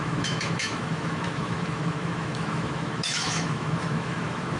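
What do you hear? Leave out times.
A metal fork clinking and scraping on a plate while someone eats, in scattered short clicks, a few of them in quick clusters, over a steady low hum.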